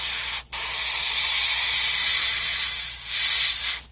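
Airbrush spraying thin yellow acrylic paint: a steady hiss of air and paint that breaks off for a moment about half a second in, then runs on and stops shortly before the end.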